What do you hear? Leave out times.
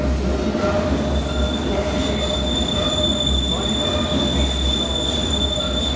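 London Underground S Stock train pulling out along the platform, wheels rumbling loudly.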